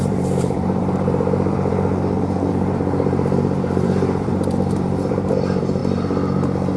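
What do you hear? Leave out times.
A boat's engine running with a steady low drone, along with the rush of water and wind noise.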